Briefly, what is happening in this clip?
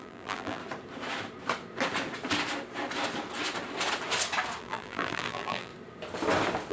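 Light tent's fabric panels and backdrop sheet being handled and tucked in: irregular rustling and crinkling with scattered small taps and clicks.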